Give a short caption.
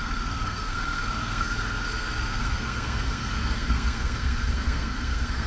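Suzuki V-Strom 650's V-twin engine running under a continuous low rumble as the motorcycle rides through a road tunnel inside a cave.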